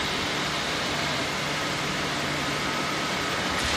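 Madrid Metro 9000-series train standing at the platform, its ventilation giving a steady hum and hiss. A thin high steady tone joins partway through, and near the end the sliding passenger doors close with a short loud rush of air.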